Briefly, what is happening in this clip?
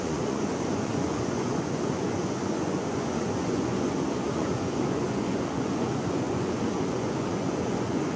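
Fast-flowing river rushing over rocks in white-water rapids: a loud, steady rush of water.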